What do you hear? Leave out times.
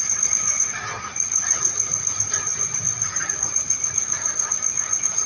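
Cricket chirping.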